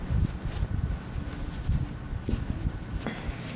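Handling noises: scattered soft knocks and low thuds, with a sharper click about three seconds in.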